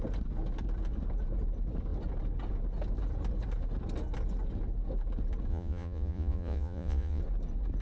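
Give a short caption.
A vehicle driving slowly over a rough, stony dirt track: a steady low rumble of engine and tyres with constant irregular knocks and rattles from the bumps.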